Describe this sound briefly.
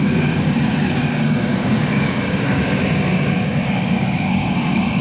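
A Goblin Triumph canister vacuum cleaner from 1945–51 running steadily, its motor humming and air rushing through the hose. The pitch of the airflow slowly dips and rises a couple of times. The old motor is running smoothly after only a cleaning.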